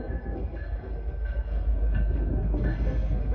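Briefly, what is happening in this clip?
Norfolk Southern diesel-electric locomotive rolling past, its engine running with a heavy low rumble.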